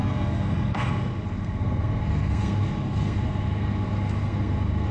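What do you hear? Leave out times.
Steady low mechanical hum in the background.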